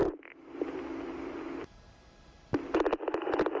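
Police two-way radio between transmissions: a short beep, then about a second of open-channel static that cuts off abruptly. After a brief lull, a click marks the next transmission keying up near the end.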